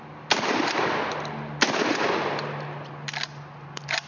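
Dickinson Arms XXPA 12-gauge shotgun firing twice, about a second and a quarter apart, each blast trailing off in a long echo. Two short, sharp metallic clicks follow.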